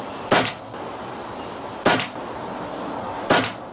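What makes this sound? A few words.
air rifle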